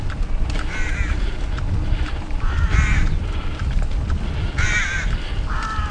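Mountain bike rolling over a dirt singletrack, the bike rattling and clicking over the bumps under a steady rumble of wind and trail noise on the helmet-camera microphone. Four short harsh calls ring out, about a half, two and a half, four and a half and five and a half seconds in.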